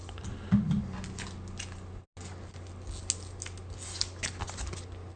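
Scotch tape on a cardboard shipping box being cut and picked open by hand: an irregular string of sharp snips, crinkles and crackles.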